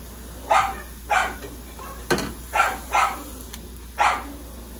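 Dogs barking repeatedly: a string of about six short barks, spaced half a second to a second apart.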